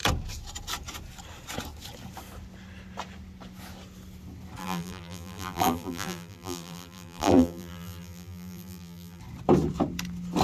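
Scattered clicks and knocks of a GM bed divider cargo net's plastic rope tensioner and hooks being handled against a pickup truck bed as the net is loosened. Sharp knocks come about five and a half and seven seconds in, with a cluster near the end.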